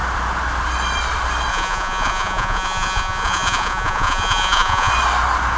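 Blue jay giving a series of about six short, harsh calls, from about half a second in until about four and a half seconds in, over a loud, steady hiss and low hum.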